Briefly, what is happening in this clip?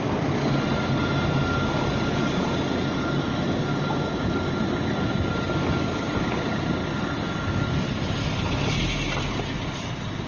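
Alstom Citadis tram pulling away from a stop.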